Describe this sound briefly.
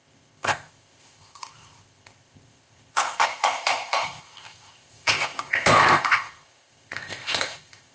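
Hook-and-loop fastener strips ripping apart as the halves of plastic toy fruits and vegetables are cut with a plastic toy knife and pulled apart. About seven short rips with quiet gaps between them.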